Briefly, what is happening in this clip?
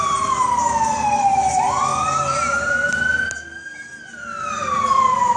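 Fire truck siren wailing.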